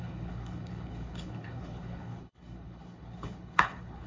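A plastic spoon stirring raw meat and vegetable filling in a bowl, with a few light clicks and one sharper knock of the spoon against the bowl near the end, over a steady low hum.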